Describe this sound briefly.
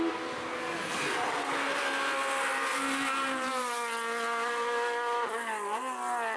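Race car engine running hard as the car climbs a hill-climb course.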